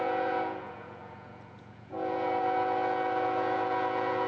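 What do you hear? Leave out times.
Diesel locomotive air horn sounding a chord of several notes in the grade-crossing pattern: long, long, short, long. This is the standard warning for a public road crossing. Beneath the horn.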